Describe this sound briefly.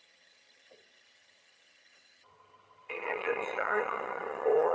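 A film's soundtrack with voices, played through a computer's small speakers, so it sounds thin and radio-like.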